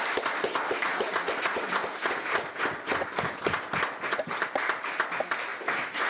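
A small audience applauding: many overlapping hand claps at a steady pace, which then cut off abruptly.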